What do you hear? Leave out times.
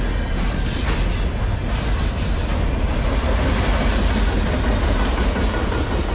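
Wheels of a mostly empty freight train's container cars rumbling and clattering over the rails as they roll past, with a few clanks.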